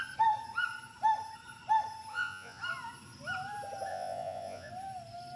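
Gibbon calling: short hooting notes, about two a second, each rising and falling, then a longer note about halfway through that wavers in a fast trill before steadying.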